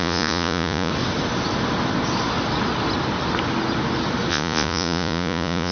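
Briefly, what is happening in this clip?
Steady outdoor street background noise, like distant traffic.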